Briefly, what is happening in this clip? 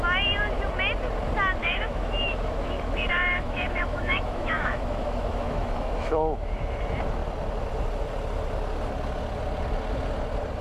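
Motorcycle on the move at around 68 km/h: a steady rush of wind and road noise over the engine's low drone, with wind buffeting the helmet-mounted microphone.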